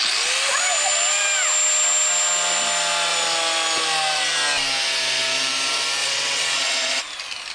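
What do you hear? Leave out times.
Angle grinder cutting into the steel side panel of a Mercedes Sprinter van, with a loud high whine.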